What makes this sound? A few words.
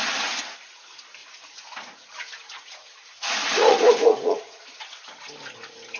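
pouring water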